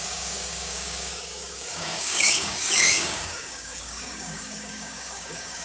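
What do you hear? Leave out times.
Shop test engine fitted with a Rochester Quadrajet four-barrel carburetor running steadily.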